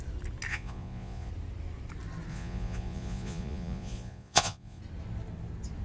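Low steady background rumble with a few faint small clicks from handling, and one sharp loud click about four and a half seconds in.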